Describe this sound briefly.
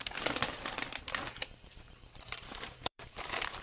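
Plastic snack-chip bags of Popcorners crinkling and rustling as they are handled, a run of irregular crackles.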